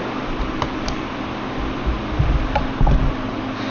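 Handling noise from a camera being picked up and carried: a few sharp clicks and low thumps, with more of them close together near the end, over a steady low hum.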